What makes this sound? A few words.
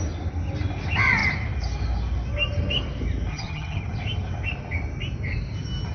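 bird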